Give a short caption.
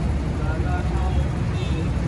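Steady road-traffic rumble with indistinct voices underneath.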